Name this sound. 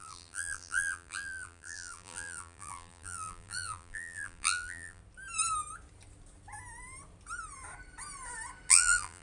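puppy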